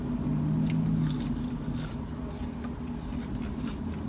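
A person chewing McDonald's French fries with the mouth closed, giving a few faint soft clicks, over a steady low hum.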